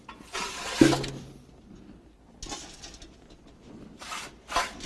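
Ashes being scooped out of a fireplace: a shovel scrapes across the firebox floor in several short strokes, with a sharp knock about a second in.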